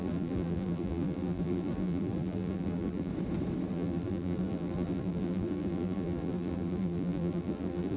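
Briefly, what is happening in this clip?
Inside the cabin of a Boeing 767-300ER rolling on the ground: a loud, steady rumble of jet engines and wheels, heard from a window seat over the wing.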